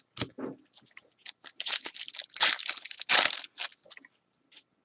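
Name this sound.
card wrapper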